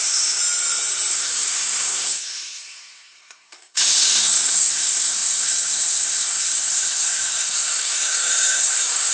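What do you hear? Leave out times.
Handheld angle grinder with a cut-off disc cutting through flat steel bar stock: a steady high whine with the rasp of the disc biting the metal, cutting out a knife blade's outline.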